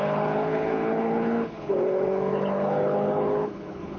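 Classic car's engine pulling hard at high revs, its pitch climbing steadily; a short dip about two seconds in as it shifts up a gear, then it climbs again before falling away near the end.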